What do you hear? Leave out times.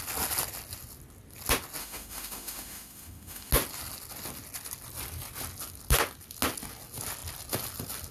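Bubble wrap handled and popped by hand.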